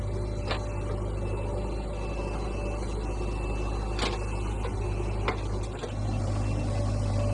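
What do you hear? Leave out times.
JCB 3DX backhoe loader's diesel engine running steadily under load while the backhoe digs soil and dumps it into a tipper truck. A higher steady whine swells and fades, and scattered sharp knocks and clanks come from the bucket and the falling soil.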